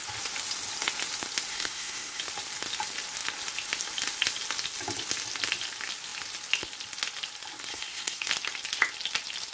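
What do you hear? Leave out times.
Egg-stuffed banana peppers shallow-frying in oil in a nonstick pan: a steady sizzle with constant crackling pops.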